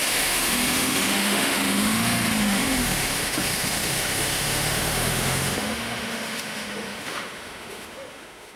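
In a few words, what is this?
car engine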